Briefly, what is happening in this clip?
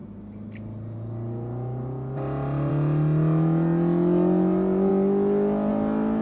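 A 2.0-litre four-cylinder engine in an 8th-generation Honda Civic Si, heard from inside the cabin, pulling hard through a gear, its pitch and loudness climbing steadily.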